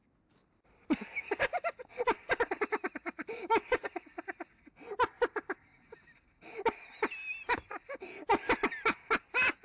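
A man's maniacal cackling laughter, a Joker-style laugh: rapid 'ha' bursts, about six or seven a second, starting about a second in and running in several long peals with short breaks between.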